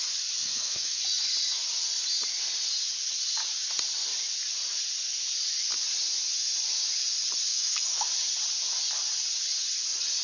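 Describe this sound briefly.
Steady high-pitched drone of cicadas in the shoreline trees.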